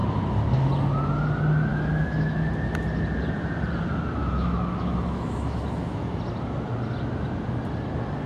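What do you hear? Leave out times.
An emergency-vehicle siren wailing.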